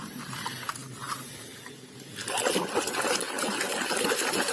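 Water splashing and sloshing as a hand swishes muddy toys through it to wash off the mud, getting louder about halfway in.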